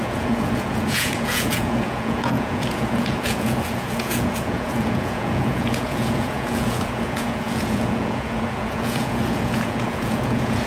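A padded paper mailer being handled and opened: crinkling and rustling, with a few sharp crackles about a second in, over a steady low hum.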